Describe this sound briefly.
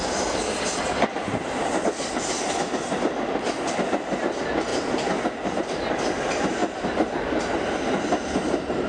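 New York City Subway R160 train with Alstom AC propulsion pulling into a station and braking: a loud rumble of wheels on rail as the cars pass.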